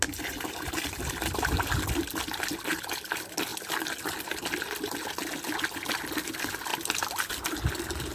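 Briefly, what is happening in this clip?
Water poured from a large plastic bottle into a shallow clear plastic bowl on the ground, splashing steadily.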